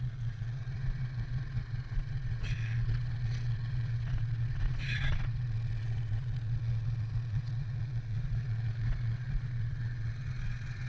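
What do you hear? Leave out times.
Polaris Indy 500 snowmobile's two-stroke twin engine idling steadily while the sled stands still.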